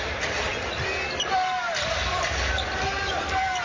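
Basketball dribbled on a hardwood court, bounce after bounce, over arena background noise and voices.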